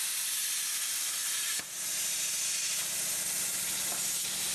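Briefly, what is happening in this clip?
CNC plasma cutter torch cutting carbon steel plate: the arc and its air jet make a loud, steady hiss.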